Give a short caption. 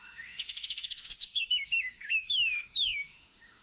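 Olive-winged bulbul singing.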